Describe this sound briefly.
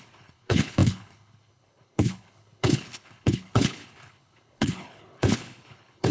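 Kimbolton Fireworks 'Blockbuster' single-ignition cake firing shot after shot.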